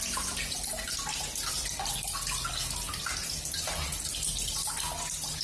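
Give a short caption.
Water running from a wall tap into a rubber balloon held on the spout and splashing into a bucket below, a steady rushing noise.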